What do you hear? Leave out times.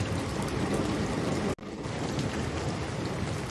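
Steady rain falling.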